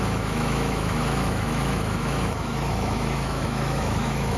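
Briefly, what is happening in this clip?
Single-stage gas snowblower's small engine running steadily, its rubber-paddle auger engaged and spinning.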